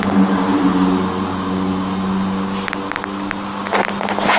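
A steady low mechanical hum made of several stacked tones, fading out near the end, with sharp clicks and knocks near the start and again in the second half.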